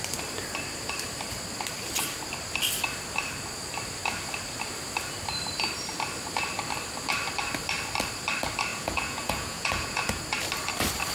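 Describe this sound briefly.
Steady high-pitched insect drone, with scattered sharp taps and knocks over it.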